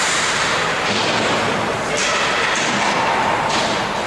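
Ice hockey game sounds: a single thud about half a second in, then a few sharp scrapes and knocks from skates and sticks on the ice.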